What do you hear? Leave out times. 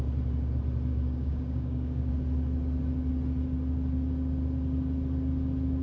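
Heavy truck engine and cab noise while driving.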